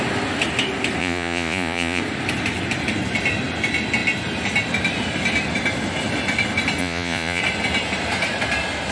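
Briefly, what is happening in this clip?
Freight train of boxcars and open wagons rolling past at close range onto a steel truss railway bridge: a steady rumble with frequent clacks of wheels over the rail joints.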